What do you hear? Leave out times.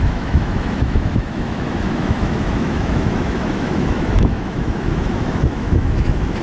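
Muddy floodwater rushing through a wadi in flash flood, loud and steady, with wind buffeting the microphone.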